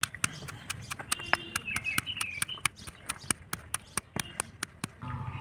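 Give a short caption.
Stone pestle pounding dried red chillies in a heavy stone mortar.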